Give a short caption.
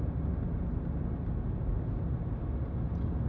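Steady low rumble of a car's engine and tyres heard from inside the cabin while cruising at motorway speed.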